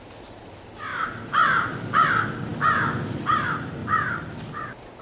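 A crow cawing about seven times in a steady series, each call a harsh note that drops in pitch, roughly one every two-thirds of a second.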